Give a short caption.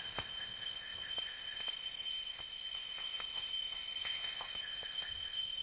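Rainforest insect chorus after rain: several insects keep up a steady high buzzing.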